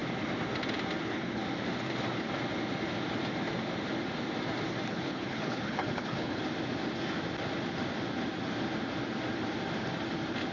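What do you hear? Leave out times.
Steady cabin drone of a Boeing 767-300ER in flight on approach: engine and airflow noise heard inside the cabin from a window seat by the wing, at an even level throughout.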